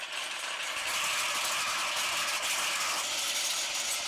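Loud, continuous, harsh mechanical rattling and grinding of a power tool working on metal, painfully loud up close.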